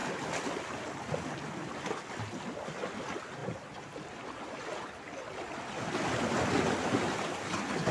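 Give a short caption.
Small sea waves washing in and splashing among shoreline boulders, coming in slow surges that rise and fall.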